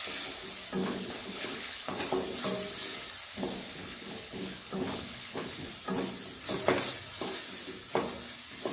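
A paste of onion, ginger, garlic and green chilli with spices sizzles in hot mustard oil in a stainless steel pan. A spatula stirs it, scraping across the pan bottom in short strokes at an uneven pace, about once a second.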